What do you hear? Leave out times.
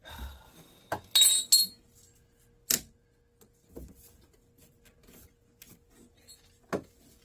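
Hand tools clicking and clattering as ratcheting hose pinch-off pliers are worked onto a rubber coolant hose.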